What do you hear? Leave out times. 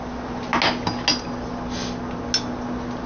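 Metal kitchen utensils clinking against a stainless steel sink and dishes.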